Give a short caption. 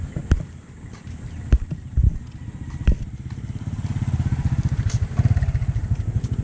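A vehicle engine running close by.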